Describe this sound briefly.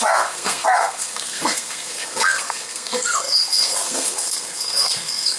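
Dogs barking in short, sharp barks, singly and in quick runs of two or three.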